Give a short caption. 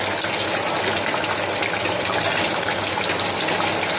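Watery potato and makhana curry simmering in a steel kadhai on a gas stove: a steady bubbling with scattered small pops and clicks.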